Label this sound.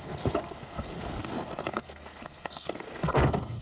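car door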